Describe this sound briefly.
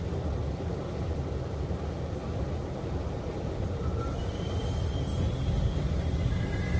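New York City subway train heard from inside the car, running through the tunnel with a steady rumble of wheels on rail and thin high-pitched whines.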